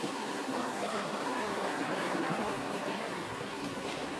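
Ocean surf washing onto a sandy beach: a steady rush of foaming water.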